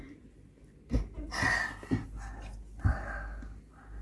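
Soft breathy gasps close to the microphone, with a few low knocks about a second apart.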